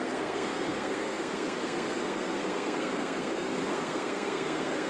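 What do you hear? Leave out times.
Steady, even rushing hiss from a subway train standing at the platform with its doors open.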